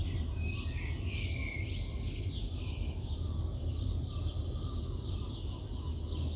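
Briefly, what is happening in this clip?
Many small birds chirping in quick, overlapping calls throughout, over a steady low rumble of distant city traffic.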